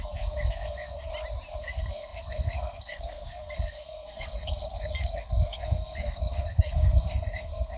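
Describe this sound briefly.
Night chorus of frogs and insects.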